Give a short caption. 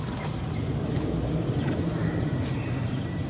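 A steady high-pitched insect drone over a low background hiss.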